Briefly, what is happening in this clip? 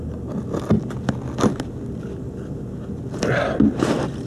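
Packaging being handled: scattered knocks and clicks.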